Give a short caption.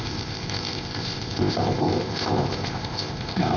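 Shrimp in sauce sizzling in a frying pan while a spatula stirs and scrapes through them, with several sharp knocks of the spatula against the pan.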